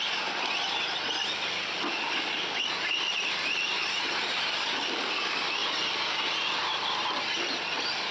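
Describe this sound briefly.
Radio-controlled short-course trucks running laps on a dirt track, their motors giving a high whine that rises and falls with the throttle.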